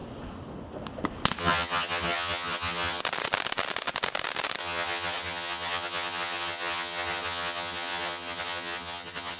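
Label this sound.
firework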